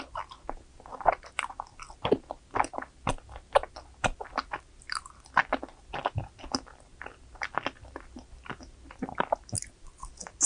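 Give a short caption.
Chewing of chewy, cream-filled rice cakes.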